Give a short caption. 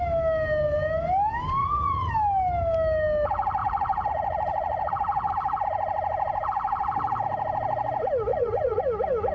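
Police car siren changing modes.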